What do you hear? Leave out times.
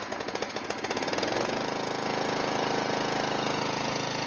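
Riding lawn tractor's 13 hp flathead engine being started.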